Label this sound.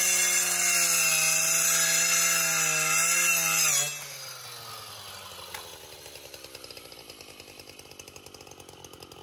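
brush cutter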